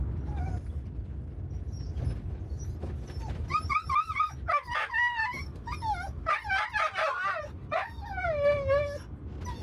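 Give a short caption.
A dog whining and yipping.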